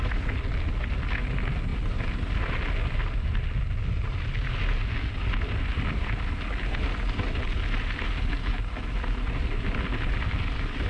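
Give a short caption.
Bicycle tyres rolling over a gravel trail, with wind rushing over the camera's microphone from riding speed. The noise is steady, with no break.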